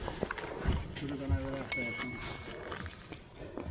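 A bright metallic ring, like a small bell, sounds once about two seconds in and fades over about a second, over soft handling noise.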